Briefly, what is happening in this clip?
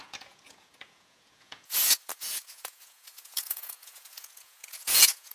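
Scattered sharp clicks and snaps of plastic pneumatic tubing being cut to length and pushed into push-to-connect fittings on a board of air regulators and solenoid valves.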